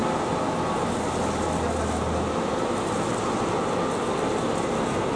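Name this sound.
slitting machine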